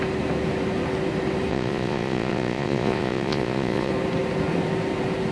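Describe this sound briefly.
Steady hum inside an airliner cabin on the ground, the plane's running engines and air conditioning giving an even drone with one steady tone.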